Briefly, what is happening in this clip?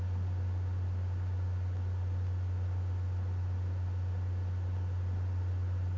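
A steady low hum with faint hiss, unchanging throughout; no other sound stands out.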